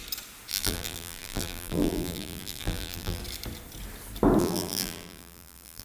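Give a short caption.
Whiteboard duster rubbing across a whiteboard in a series of irregular wiping strokes, clearing off marker writing.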